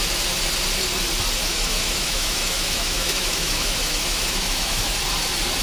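Steady background hubbub of a busy street market: an even wash of noise with no single clear voice standing out.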